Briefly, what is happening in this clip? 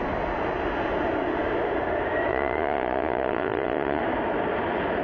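Boeing 747-400 freighter's four jet engines during landing and rollout: a loud, steady jet rumble.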